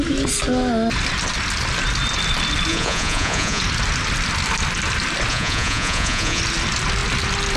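Running water: a steady rushing hiss that starts abruptly about a second in and stops abruptly about a second before the end.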